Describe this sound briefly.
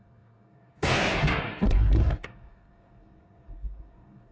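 Billiard balls struck and sent scattering across a pool table.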